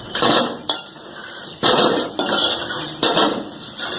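Flat metal spatula scraping and knocking against a kadhai and a steel plate as fried besan pieces are scooped out and set down. About half a dozen clatters and scrapes come in an uneven run.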